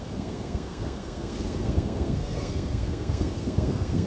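Low rumble of thunder during a storm, growing louder over the few seconds, with rain in the background.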